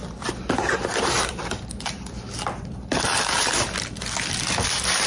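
Cardboard toy packaging handled with a few light clicks and rustles, then from about three seconds in, tissue-paper wrapping crinkling steadily and growing louder as it is pulled out and crumpled.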